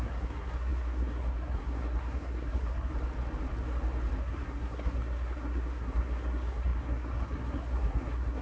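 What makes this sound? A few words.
rumble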